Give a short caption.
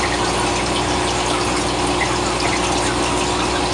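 Aquarium water bubbling and trickling from an air-driven bubble curtain and sponge filter, with small scattered drips and pops over a steady low hum.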